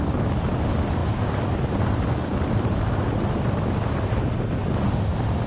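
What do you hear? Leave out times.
Strong wind buffeting the microphone of a GoPro 6 carried through the air on an FPV drone: a steady, loud rush, heaviest in the low end, with a faint steady low hum beneath it.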